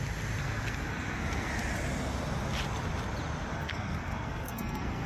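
Steady road traffic noise from a city street, with a couple of faint clicks around the middle.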